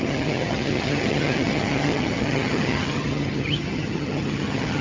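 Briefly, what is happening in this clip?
Sea surf washing steadily on the beach, with wind on the microphone.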